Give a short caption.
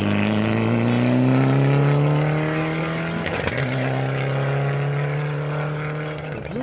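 Two rally cars race past one after the other. Each accelerates hard, its engine pitch climbing through the gears and dropping at each shift.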